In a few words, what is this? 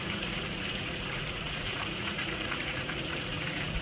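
water splashing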